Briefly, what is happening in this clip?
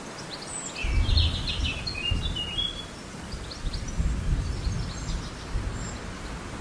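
Outdoor ambience: birds chirping now and then over a steady background noise, with a few short calls.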